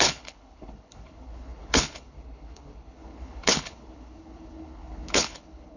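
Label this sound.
air rifle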